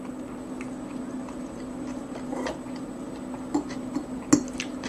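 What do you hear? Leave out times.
Eating sounds: a metal fork clinking and scraping on a china plate, with chewing of salad and fish sticks. The clinks come scattered.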